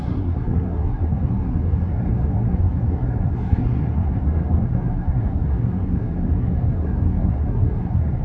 Calgary city hall passage
sound of the bridge on the +15 walkway Calgary